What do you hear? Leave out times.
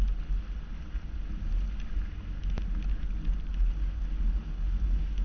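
Subaru XV driving along a dirt track, heard from a camera mounted outside beside the front wheel: a steady low rumble of the tyre rolling on dirt and air buffeting the microphone, with occasional small clicks.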